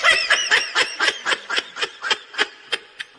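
A person laughing in rapid, high-pitched bursts, about four to five a second, fading in the second half.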